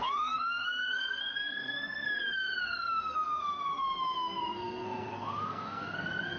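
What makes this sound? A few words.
fire engine siren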